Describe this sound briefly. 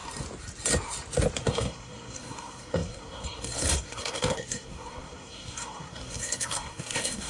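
Large kitchen knife cutting food on a wooden board: irregular knocks and scraping strokes with occasional metallic clinks.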